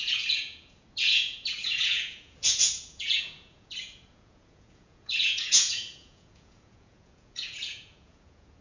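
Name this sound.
budgerigar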